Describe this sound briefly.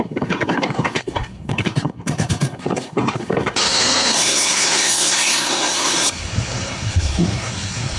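Parquet laying: sharp hammer knocks on oak parquet strips.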